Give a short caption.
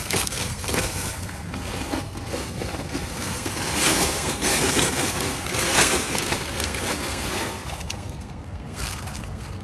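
Small white decorative stones poured from a bag and spread by gloved hand over black plastic sheeting: the gravel rattles and crunches and the plastic rustles.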